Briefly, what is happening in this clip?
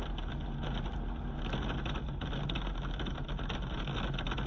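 Off-road race buggy heard from on board at speed: its engine runs hard under the wind and dirt noise.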